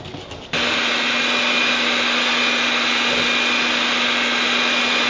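Electric hand mixer switched on under a second in, then running at a steady speed with a constant hum as its beaters whip thin pancake batter in a glass jug.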